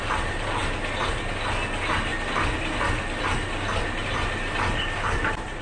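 River launch's engine running with a steady low rumble and a regular clatter about twice a second.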